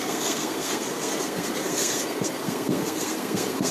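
Marker writing on a whiteboard: faint scratchy strokes with light taps, a few sharper taps in the second half.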